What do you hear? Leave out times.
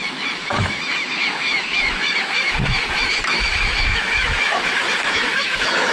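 Wild birds calling in a dense, chattering chorus of short repeated notes.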